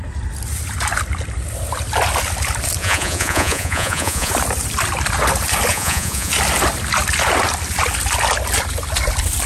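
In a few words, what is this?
water splashing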